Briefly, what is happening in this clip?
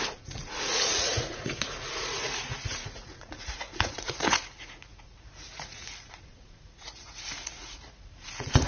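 Packaging being torn open and crinkled by hand.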